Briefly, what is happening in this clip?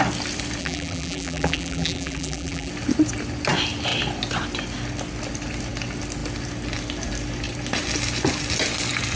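Bluegill pieces pan-frying in hot oil in a skillet: a steady, quiet sizzle with scattered crackles and pops.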